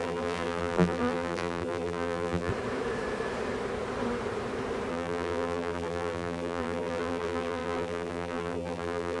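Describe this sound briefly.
Honeybees buzzing around an open hive as a nucleus colony is moved in, a steady drone throughout. A few short sharp knocks come from frames being handled.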